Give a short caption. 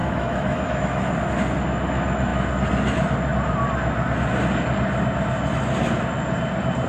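Freight train rolling past, its hopper cars giving a steady rumble with occasional clacks and a faint steady whine.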